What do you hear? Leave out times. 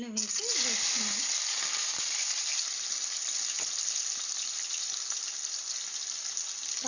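Chopped onions hitting hot oil in a steel pan.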